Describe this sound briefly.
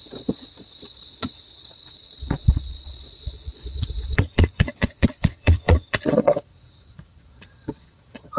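Irregular sharp knocks and chopping blows on wood or bamboo: single strikes and short quick runs of hits. A thin, steady high tone runs faintly behind them for much of the time.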